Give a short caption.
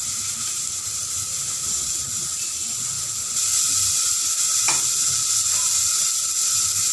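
Chopped onion sizzling in hot oil in a pot as ginger-garlic paste is added.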